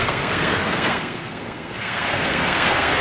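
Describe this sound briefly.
Ocean surf: waves washing in as two long swells of noise.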